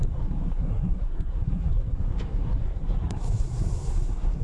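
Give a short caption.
Inside the cabin of a 2019 Dodge Charger GT under way: its 3.6-litre V6 and road noise hum steadily.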